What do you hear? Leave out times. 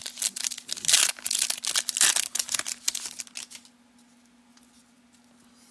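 Foil wrapper of a 1991 Leaf Studio baseball card pack crinkling and tearing as it is ripped open by hand.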